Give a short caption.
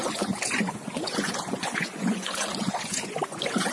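Water lapping and trickling against a small boat on a river, with scattered small drips and splashes.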